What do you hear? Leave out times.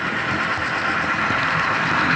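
HO-scale Life-Like Proto 2000 GP30 model locomotive's ESU sound decoder playing EMD diesel engine sound through its small speaker, mixed with the train's running noise on the track. It grows louder as the train approaches.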